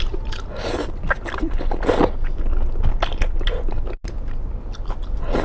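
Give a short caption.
Close-miked mukbang eating: chewing and slurping noodles and soft hotpot foods, a dense run of short wet mouth clicks and smacks with a few longer, fuller slurps.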